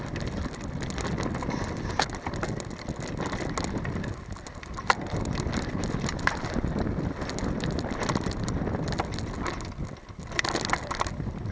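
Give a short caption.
Mountain bike rolling downhill on rough dirt singletrack, heard from a camera on the frame: a steady rumble and rattle of tyres on dirt and stones and of the bike over bumps, with a few sharp knocks.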